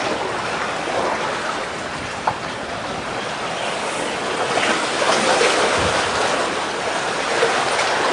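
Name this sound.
waves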